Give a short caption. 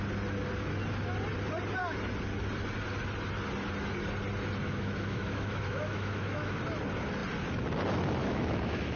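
Steady drone of a jump plane's engines and propellers heard from inside the cabin, with loud wind rushing in through the open jump door.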